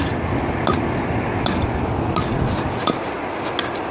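A hatchet chopping into an upright log of firewood: six sharp chops about three-quarters of a second apart, the last two lighter.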